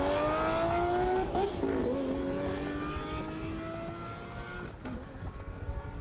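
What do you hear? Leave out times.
Lamborghini V12 engines. First a blip of revs that drops back.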